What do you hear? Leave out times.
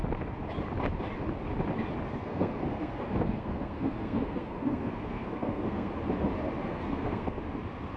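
Diesel-hauled sleeper train running steadily, heard from aboard: a continuous rumble of wheels on the rails with a few faint clicks from rail joints.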